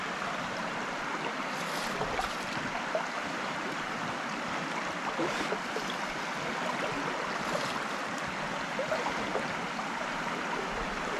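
Creek water flowing over a shallow riffle: a steady rush, with a couple of faint knocks near the end.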